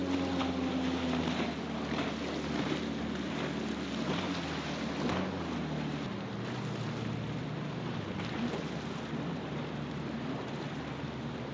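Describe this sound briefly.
Motorboat engines running through choppy water, with waves splashing and wind buffeting the microphone.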